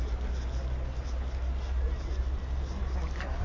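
Steady low rumble of a car engine running, with a faint even hum throughout and faint voices of people in the background.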